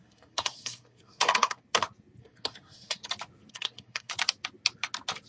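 Typing on a computer keyboard: a run of irregular key clicks, bunched more densely about one to one and a half seconds in.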